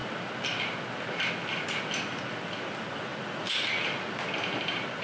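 Soft clicks and scrapes of plastic toy parts being handled and pressed together, with one sharper click about three and a half seconds in.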